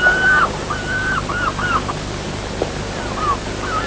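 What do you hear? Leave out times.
Gulls calling over the harbour in a string of short arched cries, one after another, the first one longer. Faint steady hum underneath.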